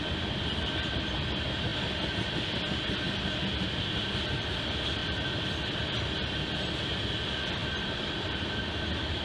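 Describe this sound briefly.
Freight train of tank cars rolling past on the tracks: a steady, loud rumble of wheels on rail, with a steady high-pitched whine over it.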